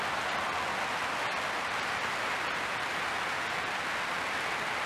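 Tennis crowd applauding loudly after a point, the applause swelling up right at the start and then holding steady.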